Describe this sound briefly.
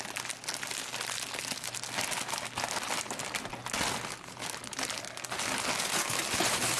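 Plastic candy bag and wrapped candies crinkling and crackling as the candies are poured into a paper bag.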